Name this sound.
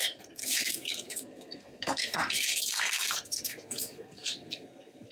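plastic container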